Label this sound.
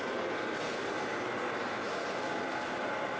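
background noise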